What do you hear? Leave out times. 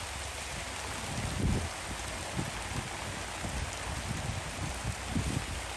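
Steady hiss of rain falling, with irregular low thumps.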